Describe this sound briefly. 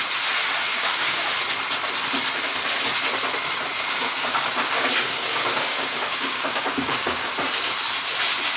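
Corded electric pet clippers running steadily while shaving a husky's short undercoat, a continuous hiss with a faint steady whine underneath.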